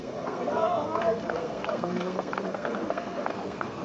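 Tennis crowd chatter: many spectators' voices overlapping, with scattered sharp clicks through the middle.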